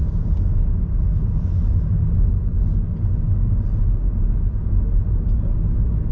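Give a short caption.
Car driving steadily at road speed: a continuous low rumble of tyres and engine.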